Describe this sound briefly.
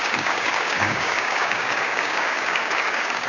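Audience applauding.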